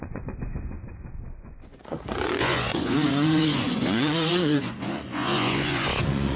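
Dirt bike engines revving hard through loose sandy turns, the pitch climbing and falling as the throttle is worked. The sound is muffled with a fast even pulse for about the first two seconds, then changes abruptly to a fuller, louder revving, with another abrupt change near the end.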